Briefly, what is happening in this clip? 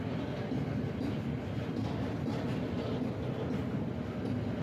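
A freight train of loaded car-carrier wagons rolling steadily past at a level crossing, its wheels rumbling and clattering over the rails.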